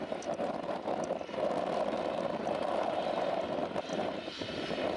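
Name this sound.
forage harvester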